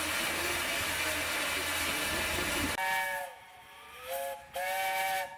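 Steam locomotive 70000 Britannia: a loud, steady hiss of escaping steam, then about three seconds in the whistle sounds several notes together in three blasts. The first sags in pitch as it dies away, then comes a short one and a longer one.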